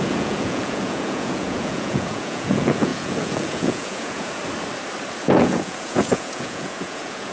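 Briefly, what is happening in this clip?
Blizzard wind gusting, a steady rushing that swells and eases.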